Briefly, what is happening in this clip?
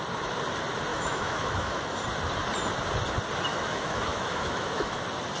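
Outdoor woodland ambience with birds chirping here and there.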